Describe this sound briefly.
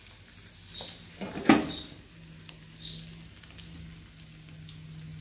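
Eggs frying in a pan, with a faint steady sizzle.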